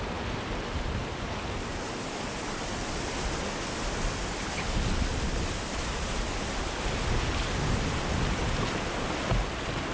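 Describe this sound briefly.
Steady rushing of whitewater from a fast-flowing river, with wind and water buffeting the microphone in low rumbles.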